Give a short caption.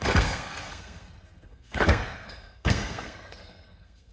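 Kicks and strikes landing on a freestanding wing chun training dummy.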